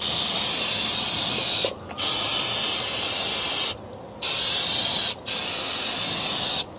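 Aerosol spray can hissing in about four bursts of one to two seconds each, with short pauses between them.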